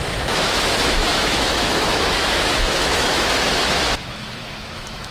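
Shallow surf washing in and foaming around the feet at the water's edge, a steady rushing noise with some wind on the microphone. It swells louder about half a second in and drops off sharply about three and a half seconds in.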